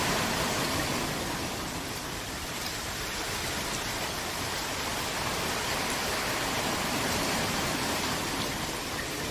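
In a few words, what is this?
rain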